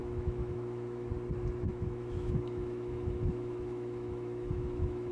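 Honeywell HW-690 window fan's capacitor-run motor running with the blade spinning: a steady electrical hum under a rush of moving air, with irregular low thumps.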